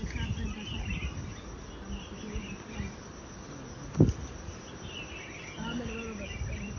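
Insects trilling in one steady high-pitched tone, with a single sharp thump about four seconds in.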